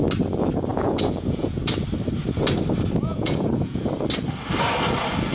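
Colt dump truck reversing slowly over rocky rubble: a rumbling engine with sharp clanks roughly once a second as the loaded truck rocks over the stones.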